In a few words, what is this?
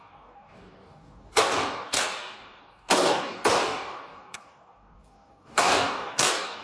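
rifle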